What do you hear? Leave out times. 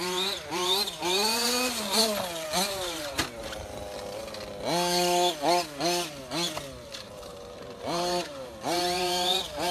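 Losi 5ive-T large-scale RC truck's two-stroke gasoline engine revving up and down over and over as it is driven, its pitch climbing with each burst of throttle and dropping back off it.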